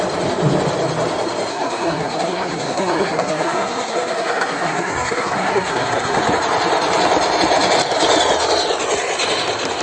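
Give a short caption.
Gauge 1 model trains running on the layout's track.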